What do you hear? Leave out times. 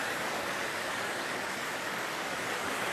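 Torrent of rainwater pouring through a collapsed section of arena roof and cascading down the concrete steps of the stands, a loud steady rush.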